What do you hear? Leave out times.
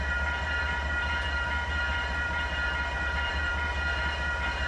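Grade-crossing warning bells ringing steadily over a low rumble.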